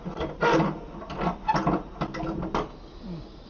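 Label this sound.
knocking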